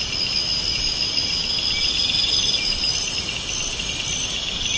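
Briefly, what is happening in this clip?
A night chorus of insects, high-pitched chirps and buzzes repeating in several overlapping rhythms, swelling and dropping in loudness several times.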